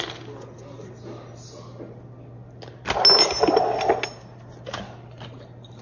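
Glass kitchenware clinking: a sharp clink with a short high ring about three seconds in, followed by about a second of rattling and handling, with a quick run of lighter clicks at the very start.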